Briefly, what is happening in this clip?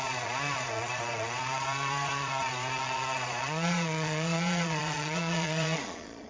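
Chainsaw running near full throttle while cutting into dead pecan wood, its pitch dipping and rising under load.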